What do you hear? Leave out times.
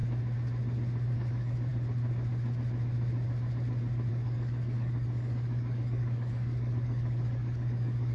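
KitchenAid washing machine running, a steady low hum that holds an even level with no breaks or changes.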